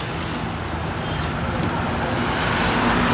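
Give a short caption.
A long-handled shovel scraping and chopping through wet cement mortar on the ground while it is mixed.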